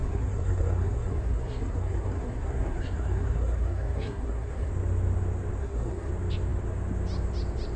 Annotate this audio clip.
Soundscapes > Urban
250823 101954 PH Harbour from a hill
Harbour from a hill. (Take 2) I made this recording in the morning, from a hill located near the harbour of Calapan city (Oriental Mindoro, Philippines). One can hear the hum of the harbour, with machines and distant voices, as well as cicadas and insects, birds, and some wind at times. Recorded in August 2025 with a Zoom H5studio (built-in XY microphones). Fade in/out applied in Audacity.
cicadas, harbour, ambience, pier, port, day, ship, Calapan-city, hum, crickets, Philippines, atmosphere, urban, breeze, soundscape, machines, birds, voices, engines, machine, industrial, engine, distant, field-recording, insects